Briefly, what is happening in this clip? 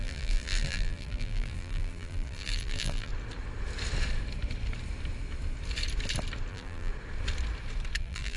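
Steady low rumble of wind and surf on the microphone, with scattered clicks and clatters of beach pebbles and handling as a kahawai is picked up off the stones.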